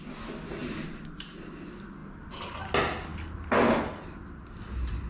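Two sharp clacks a little under a second apart, the second the loudest with a brief ring, over light rubbing and scratching.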